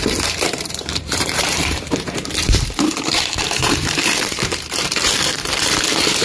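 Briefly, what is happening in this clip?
Plastic wrapper on a pack of 130-point toploaders crinkling as it is opened and the rigid plastic card holders are worked out of it. A few sharp clicks are heard along the way.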